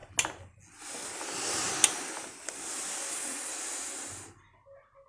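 Hose-fed steam iron pressing a jacket, letting out a steady hiss of steam for about three and a half seconds. A sharp click comes in the middle of the hiss, and a short knock comes just before it starts.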